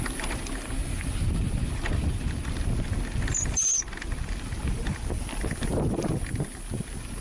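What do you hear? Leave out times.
Bicycle ridden over a rough, loose dirt track: steady rolling and rattling noise with a low rumble, and a few brief high squeaks.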